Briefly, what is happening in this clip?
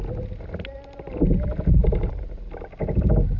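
Muffled water sloshing and knocking against a kayak hull, heard underwater through a sealed camera dive housing.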